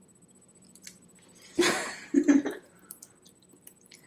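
A girl's short wordless vocal reaction in two quick bursts about two seconds in, set among faint clicks and small handling noises.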